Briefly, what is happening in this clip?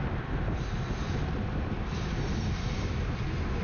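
Wind buffeting the microphone of a racing cyclist's camera at speed, a steady low rumble.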